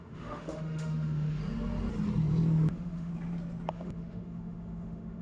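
A motor engine runs with a steady low drone, stepping in pitch and growing louder until about two and a half seconds in. It then drops suddenly to a quieter, steady running. A short click comes about three and a half seconds in.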